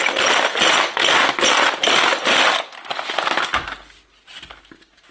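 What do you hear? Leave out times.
Stones and a steel axe head rattle and grind inside a plastic tub as it is rolled across a wooden workbench, giving the axe head a stonewash finish.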